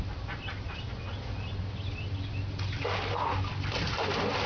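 Outdoor ambience: a steady low hum with small birds chirping faintly. About two and a half seconds in, a louder, rougher noise comes in over it.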